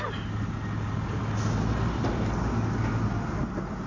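Engine of a loaded Suzuki Carry pickup running steadily at low revs as it moves slowly, with a short hiss about one and a half seconds in.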